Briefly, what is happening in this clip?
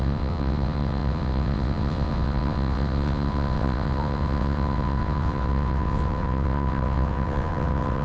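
Tram interior sound: a steady low rumble from the tram.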